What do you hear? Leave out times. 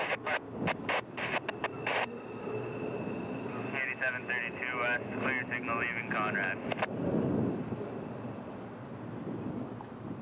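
Freight cars of a double-stack intermodal train rolling across a steel trestle with wheel squeal.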